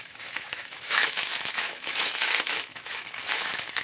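Plastic packing wrap crinkling and rustling in irregular bursts as a beer can is pulled out of a shipping box and unwrapped.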